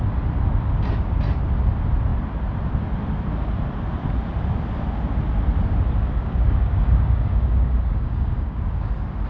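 Steady low rumble of road traffic outdoors, with two faint short high sounds about a second in.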